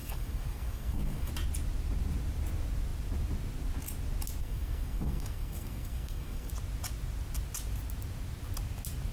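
Hands handling watch packaging: scattered light clicks, taps and rustles of cardboard and plastic, with a soft knock about a second in, over a steady low rumble.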